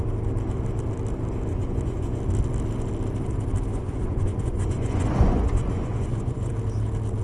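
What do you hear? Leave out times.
Car's engine and road noise heard from inside the cabin: a steady low hum with tyre noise, broken by a few sharp knocks.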